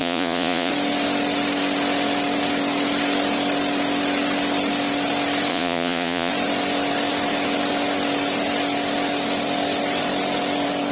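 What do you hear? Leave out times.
Pressure washer running with a constant hum, its water jet spraying over a soaked rug to rinse it.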